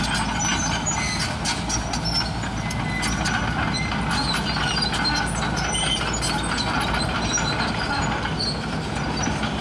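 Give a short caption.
Sumitomo SH130 hydraulic excavator's diesel engine running steadily under load.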